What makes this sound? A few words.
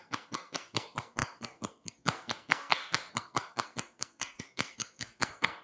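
hand tapping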